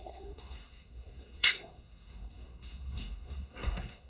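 Flames burning on a towel spread over a patient's back in fire-towel therapy, a soft low rumble. One sharp click comes a little over one and a half seconds in, and a duller thump near the end.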